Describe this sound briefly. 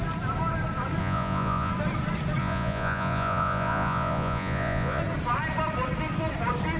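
Many motorcycle engines running together as a large rally rolls past, a steady dense rumble.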